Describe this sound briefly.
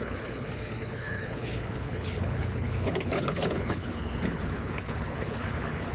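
NEFAZ 5299 city bus with a Cummins ISBe six-cylinder diesel pulling in to a stop, with a brief high brake squeal.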